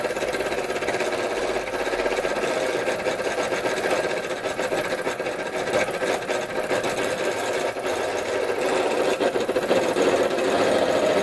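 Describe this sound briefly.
Linemar J-2734 toy steam engine running steadily on steam: a fast, continuous mechanical rattle from its spinning flywheel and loose tinplate parts, noisy because everything on it is so sloppy.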